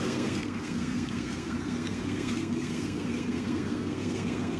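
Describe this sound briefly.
Wind rumbling on the microphone over sea water washing against the shore, with a faint steady hum underneath.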